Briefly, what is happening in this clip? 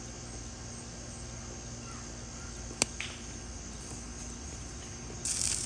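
Wood fire burning in a fire pit under a turning rotisserie chicken.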